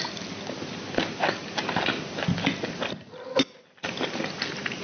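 Close-miked chewing of crunchy food such as raw cucumber, kohlrabi or peanuts, a dense run of wet crackles and crunches. About three seconds in there is a brief pause with one sharp, loud crack, then the crunching resumes.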